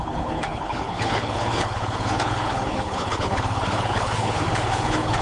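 Royal Enfield Himalayan motorcycle's single-cylinder engine running steadily under way, its note firming up about half a second in.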